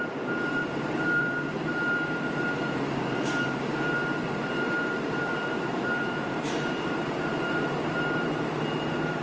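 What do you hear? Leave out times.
2018 Blue Bird All-American T3 front-engine school bus reversing.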